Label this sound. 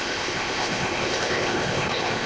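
freight train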